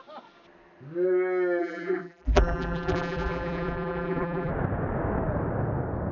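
Dynamite explosion: a sudden sharp blast about two and a half seconds in, followed by a long echo that slowly fades. Before the blast, a pitched tone rises and falls for about a second.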